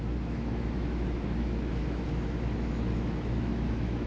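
Steady low hum of an EMU3000 electric multiple unit standing at the platform, with no change in pitch or level.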